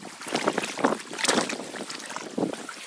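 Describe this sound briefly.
Wind buffeting the microphone in gusts.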